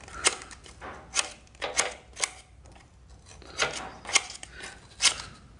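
Short scattered scrapes and clicks, about eight of them, as a rag is rubbed and pushed against the magneto's coil contact to clean it.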